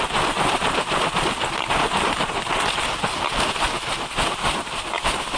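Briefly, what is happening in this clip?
Juvenile black storks flapping and stepping about on their stick nest: a steady rustle of wingbeats and feathers with many sharp clicks and knocks from feet and twigs.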